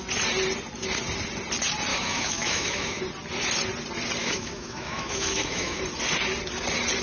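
Footsteps crunching and squelching unevenly over wet ground covered in dry fallen leaves, about one or two steps a second. Behind them a dove coos faintly now and then.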